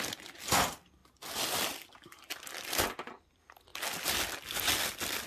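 Clear plastic parts bags full of loose plastic wiring-connector housings being squeezed and turned over, crinkling in bursts. There is a sharp crackle about half a second in and another about two and a half seconds in, then steadier crinkling through the second half.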